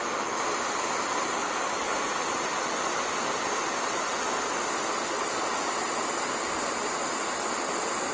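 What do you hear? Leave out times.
Air hissing steadily out of the open valve hole of a deflating exercise ball.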